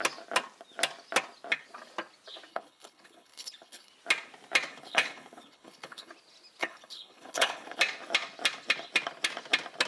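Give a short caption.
Sharp metallic taps of a hammer on a steel drift, driving the shift-fork shaft into a U-445 tractor's gearbox housing. The blows come in clusters.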